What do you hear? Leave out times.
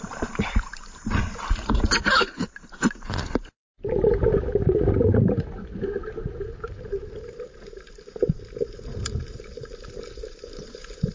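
Water gurgling and splashing.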